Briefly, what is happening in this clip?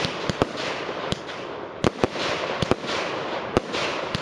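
A Double Gold Box 2.0 firework cakebox firing a rapid string of shots.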